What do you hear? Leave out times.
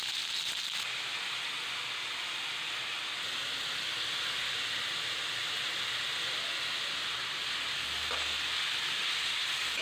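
Food frying in oil in a wok.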